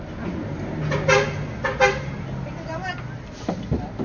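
A motor vehicle running close by, with two short horn toots, about a second in and again at two seconds, over faint background voices.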